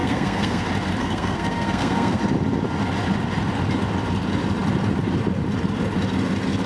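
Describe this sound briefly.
GM G12W diesel-electric locomotive's EMD two-stroke V12 engine running steadily as it shunts slowly past at close range.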